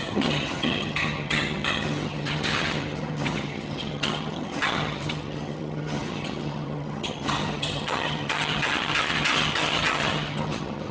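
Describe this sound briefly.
Irregular clicks, knocks and clatter from an insulated glass unit with built-in blinds as it is handled and its blind mechanism worked.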